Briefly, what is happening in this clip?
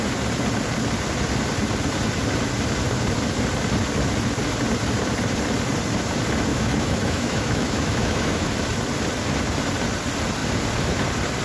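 Motorized corn sheller running steadily, with shelled kernels pouring from its chute into a sack.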